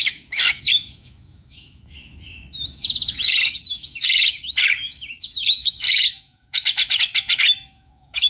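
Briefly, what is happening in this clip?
Male Javan myna singing.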